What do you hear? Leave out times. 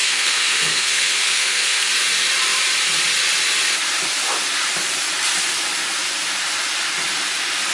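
Curry sauce bubbling and sizzling in a frying pan while a wooden spatula stirs it, with scattered light clicks of the utensil against the pan.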